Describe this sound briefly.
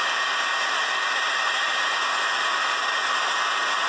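Handheld hair dryer blowing steadily at a constant pitch and level, heating a rubberized pistol grip wrap so it softens and sticks to the frame.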